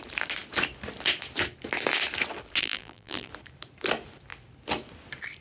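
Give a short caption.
Glossy slime being pressed, stretched and folded by hand: irregular sticky clicks and crackling pops as it squishes and lets out trapped air, in bunches with short quiet pauses between.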